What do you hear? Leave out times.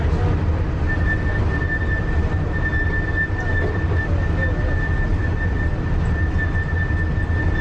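Walt Disney World's Epcot monorail running, heard from inside the car.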